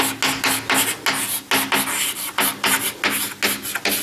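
Chalk writing on a blackboard: a quick run of short, sharp chalk strokes and taps, about four a second, as letters are written, over a faint steady hum.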